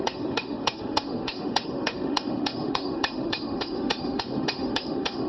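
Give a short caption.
Hand hammer forging a red-hot 5160 steel bar on an anvil.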